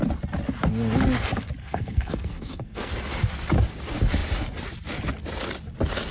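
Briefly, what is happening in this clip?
Irregular knocks, clicks and scrapes of parts and tools being handled.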